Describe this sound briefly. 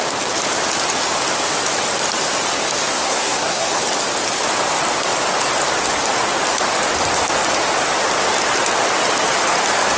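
Ambient winter-storm soundscape: a steady rain-like hiss with scattered faint ticks.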